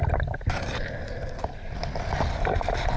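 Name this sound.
water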